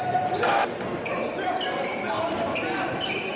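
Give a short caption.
Live basketball game sound in an echoing gym: the ball bouncing, sneakers squeaking and players and spectators shouting.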